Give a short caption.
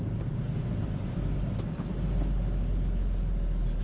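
Truck engine running with road noise, a steady low hum under a haze of hiss.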